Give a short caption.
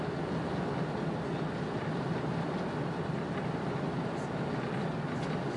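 Steady cabin noise of an Airbus A330 taxiing, its Rolls-Royce Trent 700 engines running at low power with the airframe rumbling over the taxiway, heard from inside the cabin.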